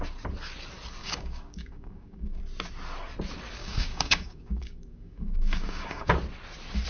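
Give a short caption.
Glossy magazine pages turned and smoothed flat close to a microphone: irregular swishes, crinkles and scrapes of the paper, with short pauses between page turns.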